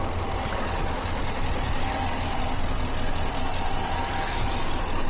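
Ram 1500's 5.7-litre HEMI V8 idling steadily with the hood open, a constant low rumble.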